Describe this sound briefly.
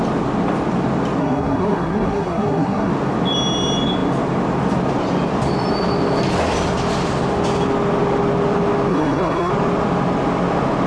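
Tram running along the track, heard from aboard: a steady rumble with scattered clicks of the wheels on the rails and a hum that fades in and out.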